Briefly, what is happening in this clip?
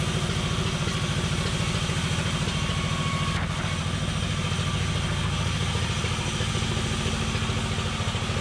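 An engine running steadily at a sawmill.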